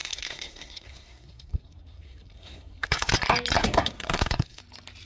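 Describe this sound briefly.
Hollow plastic toy cracking and crunching as a car tyre rolls over it on asphalt, in two bursts of rapid cracks.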